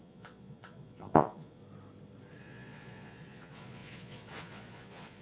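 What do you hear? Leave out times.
A few light clicks from a pump oil can oiling the cone bearings of a watchmaker's lathe headstock.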